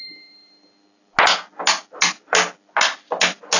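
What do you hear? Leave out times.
Magnetic balls snapping together.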